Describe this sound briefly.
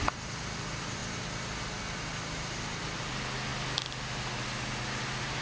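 Street traffic noise.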